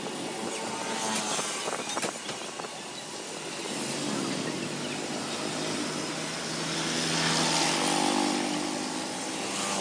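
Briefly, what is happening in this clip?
Motor vehicles, most likely motorcycles, passing on the street.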